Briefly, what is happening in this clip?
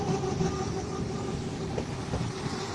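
PESA SA134 diesel railbus passing close by at low speed.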